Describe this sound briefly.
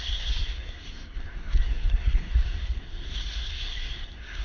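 Wind buffeting the camera microphone as a low rumble.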